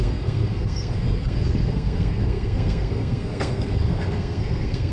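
A moving train running along the track: a steady low rumble from the wheels and coach, heard at an open doorway, with a few faint clicks.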